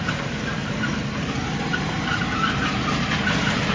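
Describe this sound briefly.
Fendt 828 Vario tractor's six-cylinder diesel running steadily under load while pulling a Horsch Terrano 5 FX cultivator through the soil.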